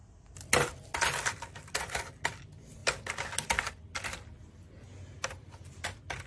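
Tortilla chips crackling and clicking as onion slices are dropped onto them by hand, an irregular run of crisp crunches starting about half a second in.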